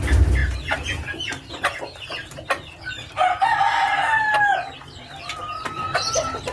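Chickens pecking feed from a plastic trough, a run of quick taps, with clucking; a rooster crows about halfway through, and a shorter call follows a couple of seconds later. The sound drops out briefly near the end.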